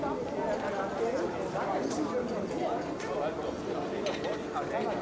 Sternplatz Buchhandlung, Bayreuth, Deutschland - Sternplatz Buchhandlung
central "sternplatz" near bookstore
Regierungsbezirk Oberfranken, Bayern, Deutschland, 29 May 2013, ~14:00